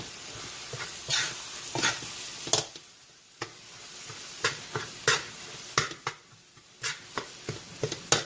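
Corned beef sautéing in a pan, sizzling while a cooking utensil stirs it with repeated scraping and knocking strokes against the pan. The sizzle drops off about two and a half seconds in.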